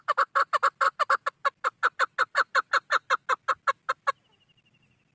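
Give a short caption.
A caged chukar partridge (chakor) calling.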